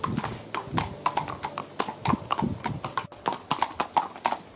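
Horses' hooves clip-clopping on tarmac as two ridden horses walk: a quick, uneven run of sharp hoof strikes, several a second.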